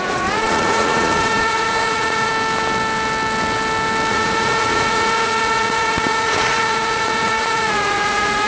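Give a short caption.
Onboard sound of an RC flying wing's propeller motor.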